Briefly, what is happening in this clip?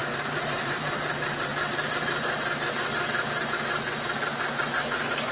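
Electric lathe running steadily, with a diff part turning in its chuck, giving an even motor hum.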